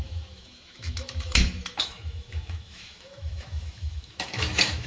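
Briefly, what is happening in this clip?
A few sharp metal knocks and clanks as a steel wok and the burner rack of a portable gas-cylinder stove are handled.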